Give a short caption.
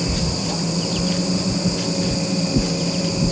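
Steady high-pitched insect chorus trilling on without a break.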